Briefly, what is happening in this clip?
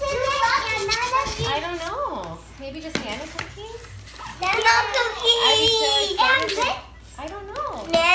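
Young children squealing, shrieking and babbling excitedly without clear words.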